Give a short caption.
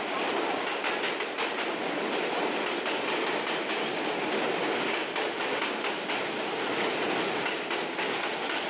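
R68 subway train running along an elevated steel station, with dense clicking of wheels over rail joints over a steady rumble.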